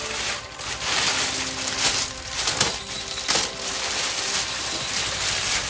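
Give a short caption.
Thin clear plastic bag crinkling and rustling as it is handled and pulled off a large plastic figure, a steady crackly rustle with a few sharper crinkles.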